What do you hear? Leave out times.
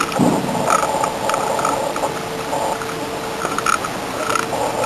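A Scottish terrier scrabbling and scratching at the floor and rug in short spells, with scattered light claw clicks, over a faint steady hum.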